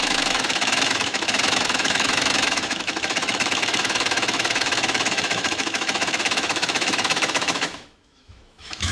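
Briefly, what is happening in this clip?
Electric sewing machine stitching a straight seam through fabric.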